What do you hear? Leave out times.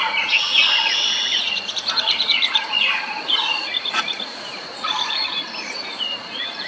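Several birds singing and chirping over a steady high-pitched whine.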